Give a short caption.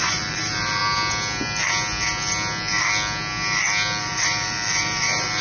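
Cordless electric hair clipper running with a steady hum.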